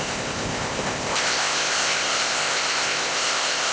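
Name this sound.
jet aircraft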